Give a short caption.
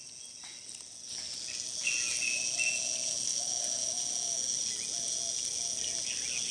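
Outdoor ambience of birds chirping and insects trilling steadily.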